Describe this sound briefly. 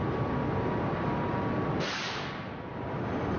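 Loud, steady machinery noise of a foundry charge-feeding system with its rail cart, with a steady high-pitched whine throughout.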